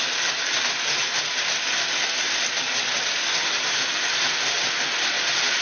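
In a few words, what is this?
toy motor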